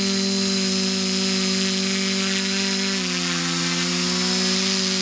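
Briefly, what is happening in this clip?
Multirotor drone's electric motors and propellers buzzing, heard from the onboard camera.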